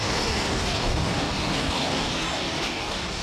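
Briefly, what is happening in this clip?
Boeing C-17 Globemaster III on approach to land.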